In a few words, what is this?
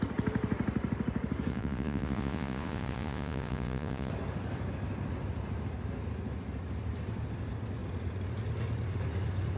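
diesel locomotive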